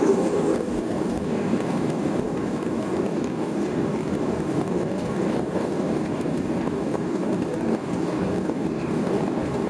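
Boeing 737-800's CFM56 turbofan engines at taxi power and the airframe rolling on the taxiway, heard from inside the cabin as a steady rumble.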